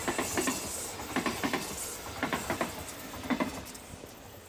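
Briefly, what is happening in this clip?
NS VIRM double-deck electric train passing: its running noise builds.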